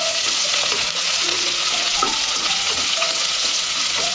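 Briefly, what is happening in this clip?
Chopped onion and garlic sizzling in hot oil in a pot while being stirred with a wooden spoon.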